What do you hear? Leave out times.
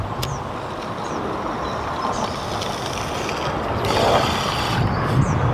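Airplane passing overhead: a steady rumble that slowly grows louder.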